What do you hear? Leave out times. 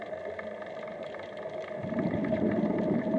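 Underwater sound through a camera housing: a steady hum.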